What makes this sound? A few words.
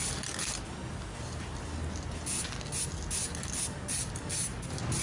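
spray can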